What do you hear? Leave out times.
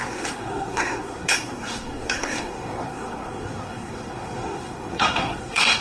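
Steel spoon scraping and tapping churned paneer off a plastic plate into a frying pan: about ten irregular clinks and taps.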